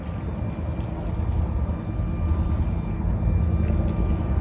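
Low, steady rumble of the lake freighter John J. Boland passing under way, with a faint steady hum above it.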